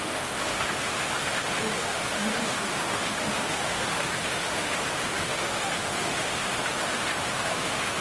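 Steady hiss of falling or running water at an even level, with faint short high chirps scattered through it.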